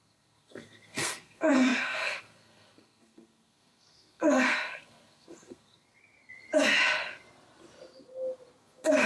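A woman's short, forceful exhalations, one with each knee push-up: four of them, about two and a half seconds apart. There is a sharp click a little under one and a half seconds in.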